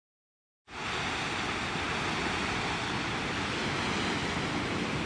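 A steady rushing noise that cuts in abruptly about a second in and holds at an even level.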